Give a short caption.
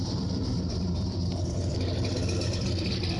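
Carbureted 440-based big-block V8 of a 1966 Dodge Coronet, bored out to about 446 cubic inches, running with a steady low rumble.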